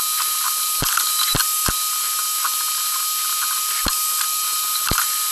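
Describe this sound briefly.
Soldering iron reflowing solder on the through-hole pins of a USB 3.0 header.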